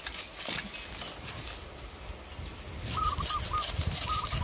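Knife blade cutting the spiny rind off a whole pineapple against a wooden chopping block. A sharp knock comes a little under a second in, then a run of short slicing and scraping cuts near the end.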